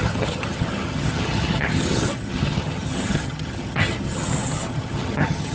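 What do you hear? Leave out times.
Chalk on a chalkboard: faint scratching strokes as lines are drawn, with four short sharp taps of the chalk spread through.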